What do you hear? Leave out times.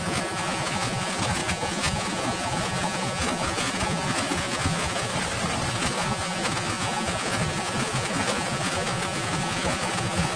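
Small waterfall splashing over rocks into a forest stream.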